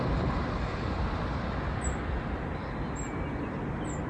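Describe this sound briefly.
A vehicle's low rumble dying steadily away.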